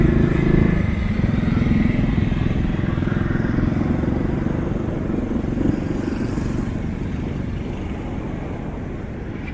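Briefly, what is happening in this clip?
Motorbike engine pulling away and running through city traffic, close up from the passenger seat.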